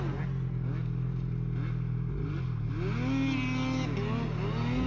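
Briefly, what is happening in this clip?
Snowmobile engine revving up and down as the sled is ridden over snow, heard from on board the sled.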